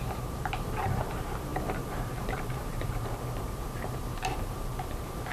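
A stir stick clicking and scraping lightly against the inside of a paint pail as thinned gesso is stirred, faint throughout, with one sharper tap about three quarters of the way in.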